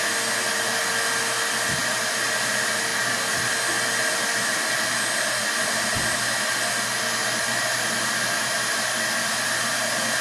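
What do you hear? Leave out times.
Steady whooshing noise, like air blowing from a fan or blower, with faint steady whining tones in it. Two soft low bumps come late on.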